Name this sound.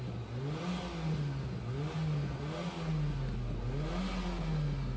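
car engine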